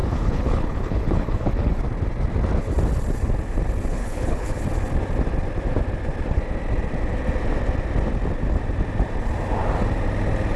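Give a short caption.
Motorcycle running at a steady cruising speed: a continuous engine, road and wind rumble with a thin, steady high whine throughout.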